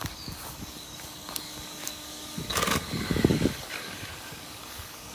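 A sharp knock about two and a half seconds in, followed at once by a short, loud grunt-like vocal sound lasting under a second.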